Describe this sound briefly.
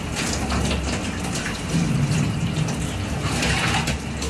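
Water running from a tap's hand-held shower hose into a utility sink, with irregular splashing as it rinses a dog.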